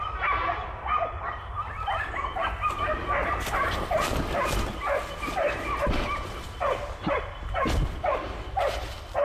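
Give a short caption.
A pack of hunting dogs barking and yelping continuously, many short overlapping calls, as they bay on a wild boar in thick brush.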